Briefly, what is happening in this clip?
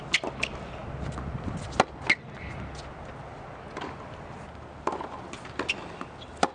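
Tennis rally on a hard court.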